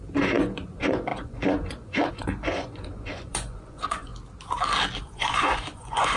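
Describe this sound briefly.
Biting and crunchy chewing of compacted cornstarch chunks dusted with baby powder.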